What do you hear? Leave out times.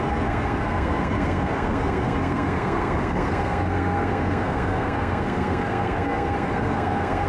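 Running sound of a Kintetsu 2430-series electric train heard aboard its motor car: a steady rumble of wheels on rail with a steady whining tone over it.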